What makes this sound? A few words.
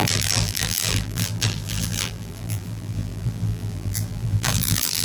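paper rustling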